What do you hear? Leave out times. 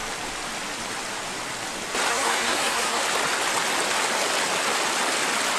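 Shallow rocky desert creek, running with monsoon runoff, rushing and splashing over boulders in a steady roar of water.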